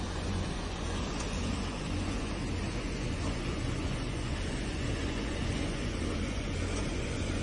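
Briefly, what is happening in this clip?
ALLES ALCK6150 CNC lathe running unloaded on a test run, its spindle and empty chuck turning with a steady mechanical hum.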